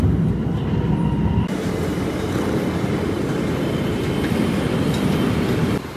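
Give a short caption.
Metro train running, heard from inside the car: a heavy low rumble with a steady motor whine.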